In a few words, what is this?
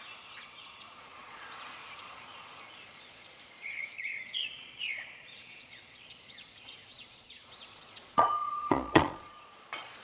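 cookware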